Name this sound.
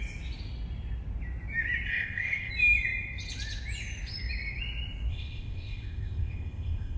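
songbird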